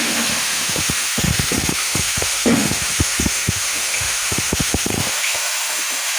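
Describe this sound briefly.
Small waterfall splashing down a rock face onto the rocks below, a steady rush of falling water.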